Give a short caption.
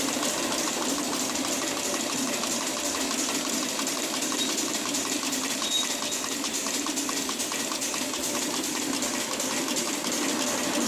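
Miniature 2-6-0 live steam locomotive running steadily along the track, a continuous rush of exhaust and steam with the clatter of its wheels on the rails.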